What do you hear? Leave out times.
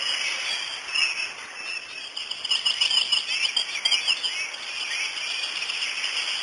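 Kestrels calling at a cliff nest: rapid, shrill, repeated chirping notes that come in bursts.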